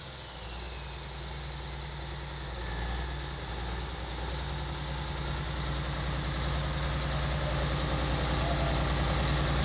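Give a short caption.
Turbocharged diesel engine of a Limited Pro Stock pulling tractor running flat out under heavy load as it drags the weight sled, its pitch wavering slightly.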